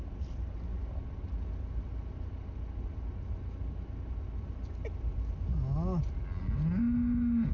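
Cattle mooing twice near the end: first a short call that rises and falls, then a longer, louder call that rises and holds at a steady pitch.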